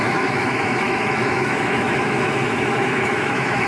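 Electric blower running steadily, forcing air up through a clear plastic tube test rig: a constant loud rush of air with a motor hum.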